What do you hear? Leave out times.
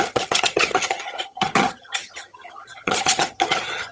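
A metal spoon scraping and knocking against the inside of a plastic bowl, scooping out thick bait dough.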